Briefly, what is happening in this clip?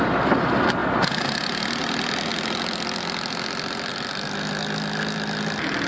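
Truck engine running steadily, from the crane truck lifting the wall panels. The sound changes abruptly a few times.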